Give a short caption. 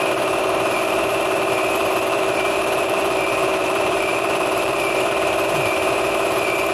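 8mm film projector running: a steady mechanical whir and hum that holds constant without change.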